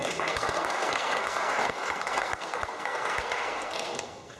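Audience applauding a speaker, starting abruptly and dying away near the end.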